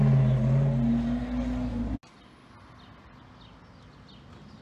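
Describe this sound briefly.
Lamborghini Aventador's V12 engine running loudly as the car drives off, its pitch rising and falling with the throttle.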